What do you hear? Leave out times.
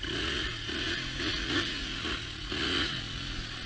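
Honda XR80R dirt bike's small four-stroke single-cylinder engine running on the move.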